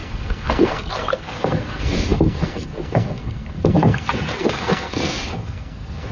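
A hooked fish thrashing and splashing at the surface beside a kayak, with irregular sharp knocks and splashes, the loudest around half a second in and again about three and a half seconds in.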